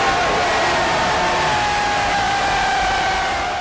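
A large crowd cheering and shouting, with a long held note slowly falling in pitch above the noise. It fades just before the end.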